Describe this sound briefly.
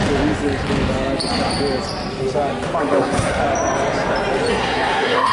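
A basketball bouncing on a hardwood gym floor amid spectator chatter, echoing in a large hall, with short high squeaks scattered through.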